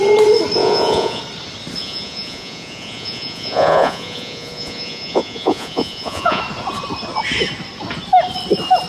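Football players shouting to each other during play, the loudest shout near the end, with a few sharp knocks of the ball being kicked in between.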